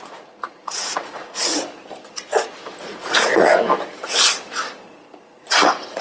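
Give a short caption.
Cardboard packaging being handled: a small box slid out of its printed cardboard sleeve and its lid flap pried open, heard as a series of short, soft scrapes and rustles.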